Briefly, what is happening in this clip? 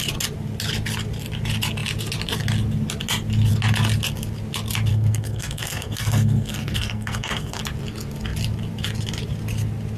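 Paper rustling and scraping under the fingers as it is folded, creased and bent into a box, in irregular bursts, over a faint steady low hum.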